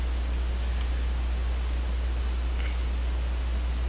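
Steady low hum and even hiss from the recording's microphone line, with a few faint clicks from a computer mouse.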